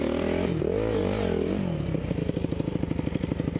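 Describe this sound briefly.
Dirt bike engine being ridden, revving up and falling back again and again as the rider throttles through the track.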